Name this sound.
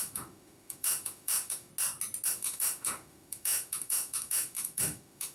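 clicks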